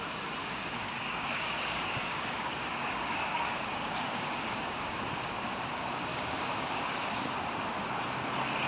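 Steady street traffic noise: a continuous wash of passing road vehicles.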